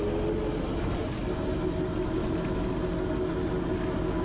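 Scania CN230UB bus under way, its broken differential giving a loud, steady gear whine over the engine and road rumble.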